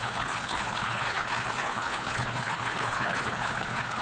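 Audience of delegates applauding in a large assembly hall: a steady, even patter of many hands clapping, fairly quiet on the podium microphones.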